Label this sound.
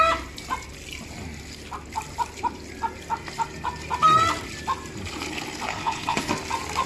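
chicken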